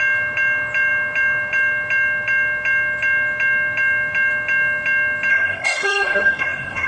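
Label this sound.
crossing bell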